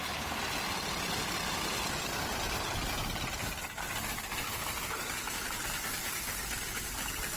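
Swaraj combine harvester's engine running steadily while its unloading auger pours wheat grain into a trolley, with a hissing rush of falling grain.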